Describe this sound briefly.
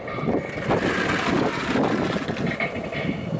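Radio-controlled model trucks and a model wheel loader running, their electric drives and gears whirring with a thin high whine.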